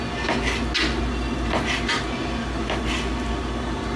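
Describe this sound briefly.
Kitchen knife cutting raw chicken breast into chunks on a plastic cutting board: faint, irregular taps as the blade meets the board.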